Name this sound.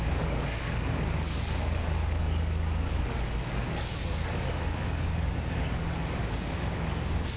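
tunnelling machinery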